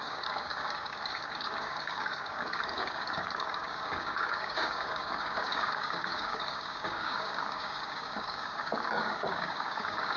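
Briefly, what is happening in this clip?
Shrimp and squid rings coated in egg and tapioca starch frying in hot oil in a non-stick pan: a steady crackling sizzle.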